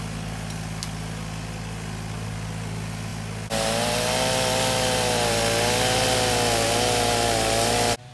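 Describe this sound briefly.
Takeuchi mini excavator's diesel engine running steadily, with a few sharp clanks.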